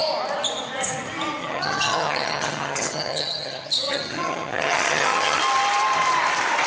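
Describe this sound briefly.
Live basketball play in a large gymnasium: a basketball dribbling and bouncing on the hardwood floor, with sneaker squeaks and players calling out on the court.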